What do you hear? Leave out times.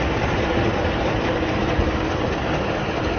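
Semi-truck driving on the highway with metal dragging and grinding on the pavement, a steady loud scraping rumble.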